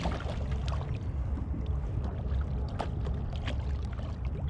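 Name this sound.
fish splashing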